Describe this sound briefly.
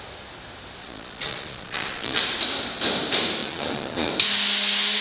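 Cabinet vacuum packaging machine and its vacuum pump at work: irregular knocks and rattles.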